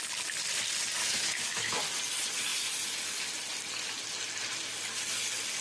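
Lobster pieces sizzling in melted butter in a frying pan, stirred with a heat-resistant spatula; a steady sizzle that eases off slightly.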